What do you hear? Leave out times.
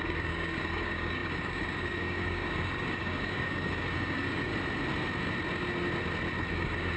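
Caged racing kart's small engine running at racing speed, heard on board as a steady drone that barely changes through the corners.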